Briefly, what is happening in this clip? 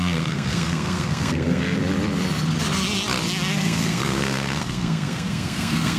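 MX2-class motocross bikes racing on a dirt track, engines revving up and down with the pitch rising and falling through throttle and gear changes.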